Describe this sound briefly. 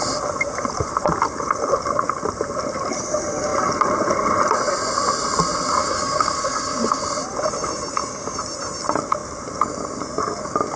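Underwater sound of a scuba diver's regulator breathing in a slow cycle.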